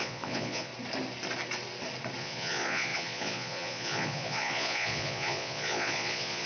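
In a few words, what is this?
stirring pan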